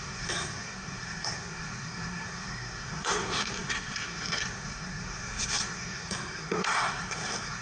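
Loose steel drywall screws clinking and rattling as they are dropped by hand into plastic sorting bins: scattered sharp clicks and short bursts of clatter, the loudest about three seconds in and again near seven seconds. A steady low electrical hum runs underneath.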